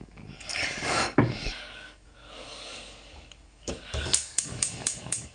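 Gas hob's spark igniter clicking rapidly and evenly, about four clicks a second, starting about four seconds in, as a burner is lit under a pot. Faint, soft kitchen noises come before it.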